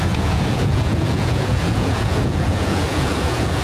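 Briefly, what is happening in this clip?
Strong wind buffeting the microphone: a loud, steady rumbling rush with no pauses.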